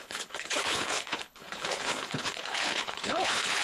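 Gift-wrapping paper crinkling and crumpling in quick, crackly handfuls as a soft present is unwrapped by hand, with a brief vocal sound near the end.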